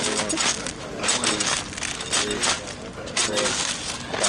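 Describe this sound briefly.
A group of men talking and calling out over one another, with frequent sharp clicks and clanks from metal ammunition cans being lifted overhead again and again.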